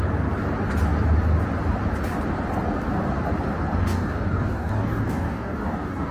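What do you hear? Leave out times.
Downtown city street traffic.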